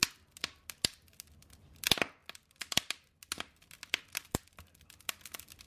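Wood fire in a fireplace crackling, with irregular sharp pops from the burning logs; the loudest pop comes about one and a half seconds in.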